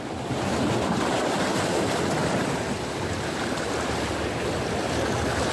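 Sea surf washing against the shore. It swells about half a second in, then holds as a steady wash.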